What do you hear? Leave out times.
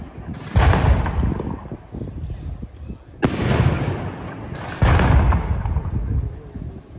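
Aerial firework shells bursting overhead.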